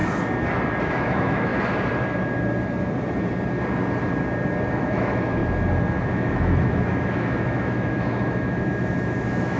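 Steady mechanical din of an automatic foundry moulding and conveyor line running, with a constant high whine and low hum, and a couple of low thuds about five and a half and six and a half seconds in.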